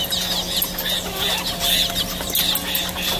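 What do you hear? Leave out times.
A flock of chickens clucking quietly and intermittently, over a steady low hum.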